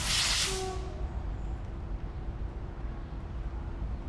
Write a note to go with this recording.
Man washing a car with a power washer. Swishes of the pressurized water reverberate of the walls of the 12 floor buildings nearby. (sony d50)